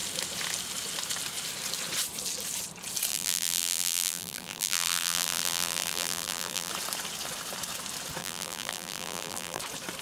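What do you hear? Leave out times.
A thick dry-aged bone-in steak sizzling in a hot stainless steel frying pan as it sears in its own fat.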